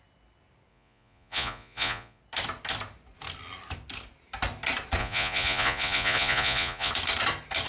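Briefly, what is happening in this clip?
Brother Deluxe 1510 portable manual typewriter: a few scattered clicks as the paper is wound in with the platen knob.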